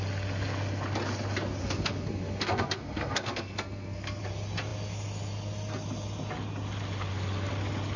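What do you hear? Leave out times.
A steady low engine hum with scattered clicks and knocks over it.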